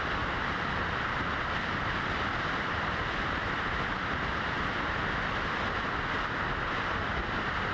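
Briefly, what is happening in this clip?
Steady road and wind noise of a car travelling at highway speed: an even, unchanging noise with no distinct engine note or other events standing out.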